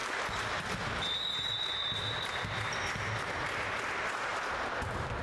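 Spectators applauding and clapping in a sports hall between volleyball rallies, steady throughout. A thin high steady tone sounds for under two seconds about a second in.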